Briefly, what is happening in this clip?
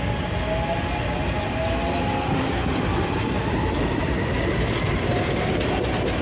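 SEPTA Market–Frankford Line M-4 subway-elevated train pulling away from the station.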